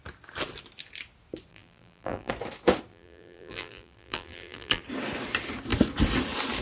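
Plastic bags around CGC graded comic slabs crinkling as the slabs are handled and lifted out of a box packed with crumpled paper. Scattered crackles at first, then denser, continuous crinkling in the last two seconds or so.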